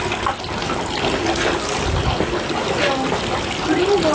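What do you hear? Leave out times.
Water trickling from a bamboo spout into a stone purification basin and splashing from bamboo ladles.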